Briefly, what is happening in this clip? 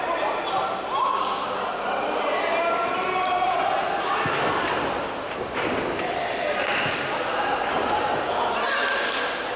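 Kickboxing strikes landing: gloved punches and kicks make a string of sharp slaps and thuds at irregular moments, over voices shouting, with the echo of a large hall.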